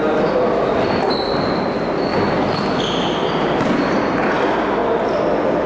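Basketball game play in a gym: sneakers squeaking in short high chirps on the court floor, with the ball bouncing, echoing in the large hall.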